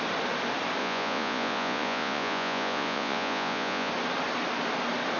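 A steady, even hiss, unchanging in level, with no distinct events.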